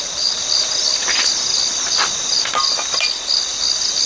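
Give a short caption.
Steady insect chorus, a high-pitched, evenly pulsing drone. A few faint knocks and clicks sound over it.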